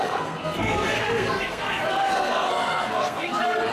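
Crowd in a large hall, many voices chattering and shouting over one another, with a dull thump about a second in.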